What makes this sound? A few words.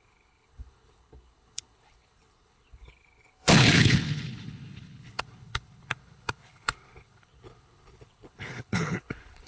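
rifle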